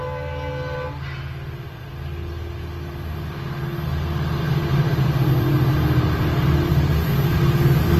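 Indian Railways diesel locomotive's air horn sounding one chord-like blast of about two seconds. Then the engine's low rumble grows steadily louder as the train approaches, and a second horn blast starts at the very end.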